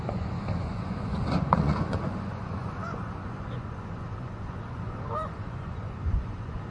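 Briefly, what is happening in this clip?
Canada geese in a resting flock honking now and then.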